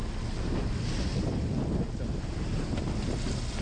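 Strong wind rumbling steadily on the microphone, with sea waves washing against the side of a small fishing boat in a heavy swell.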